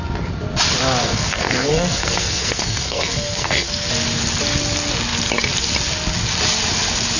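Ground spice paste of shallots, garlic, chilli and spring onion hitting hot cooking oil and frying, with a loud sizzle that starts suddenly about half a second in, and the clicks and scrapes of a spatula stirring it in the pan.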